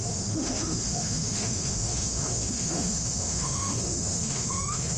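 Steady, high-pitched buzzing drone of insects, with a couple of short, faint, rising calls about four and five seconds in.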